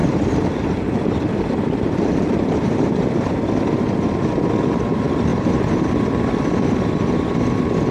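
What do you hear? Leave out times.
Motorcycle cruising at road speed: a steady rush of wind and engine noise, with a faint whine that drifts slightly up and down in pitch.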